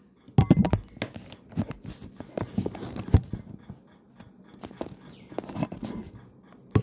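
Handling noise: irregular clicks, taps and rubbing as the recording phone is moved about over a wooden table, with a few sharper knocks, the loudest about three seconds in.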